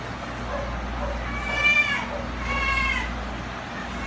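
A domestic cat meowing twice, two short falling calls about a second apart.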